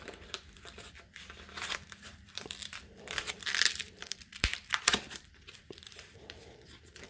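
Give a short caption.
Foam tubing being cut and worked around the sharp cut edge of the opening.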